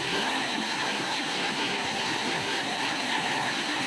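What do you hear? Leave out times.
A small waterfall in a rocky stream, water rushing steadily over boulders close by.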